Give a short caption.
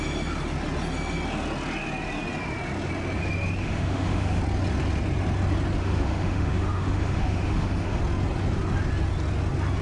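Passenger train running on rails, heard from inside the coach.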